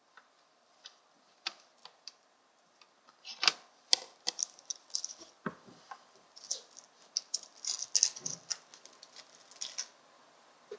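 Light clicks, taps and small rattles of nail-care supplies, small plastic gel-polish pots and tools, being handled and set down on a wooden table. The taps are sparse at first and come in a busier run from about three and a half seconds in.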